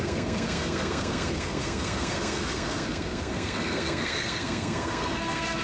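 Freight train's boxcars, coil cars and tank cars rolling past close by, their steel wheels clattering and rumbling over the rail joints without a break. A few steady thin tones ring over the rumble.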